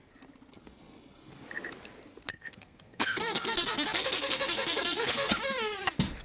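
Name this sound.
squeaky toy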